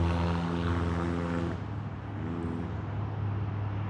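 Steady low engine drone with even overtones, which drops in level a little under two seconds in. A fainter engine sound that wavers slightly in pitch follows.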